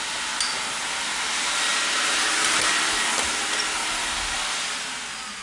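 A steady rushing hiss, like air from a fan or blower, that swells over the first two seconds and fades out near the end, with a few faint clicks.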